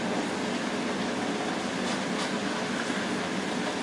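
Steady roar of a commercial kitchen's exhaust hood fans and ventilation, with a couple of light ticks about two seconds in.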